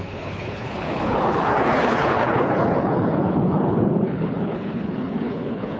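Jet aircraft passing: a rushing noise swells about a second in and drops in pitch as it goes by, then settles into a lower steady rumble.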